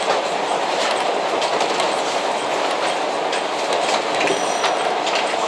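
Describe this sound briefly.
Running noise heard from inside a passenger train coach as it rolls through station tracks: a steady rumble of wheels on rail, with scattered clicks as the wheels pass over rail joints and points.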